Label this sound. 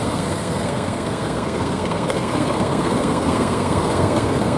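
surf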